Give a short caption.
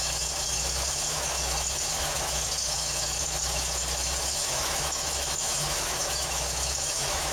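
Air-cooled 1914cc VW flat-four buggy engine running steadily on a test stand, exhausting through a chrome header and muffler.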